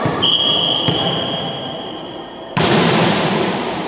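A referee's whistle blows one long steady note for about two seconds. Just after it stops, a volleyball is served with a loud, sharp slap that echoes through the sports hall, and a softer hit on the ball follows about a second and a half later.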